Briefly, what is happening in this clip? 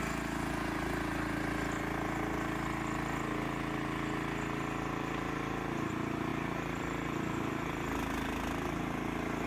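Small gas engine of a motorized Tuff-Jack material mover running steadily as it drives the machine along carrying a pallet of roofing material.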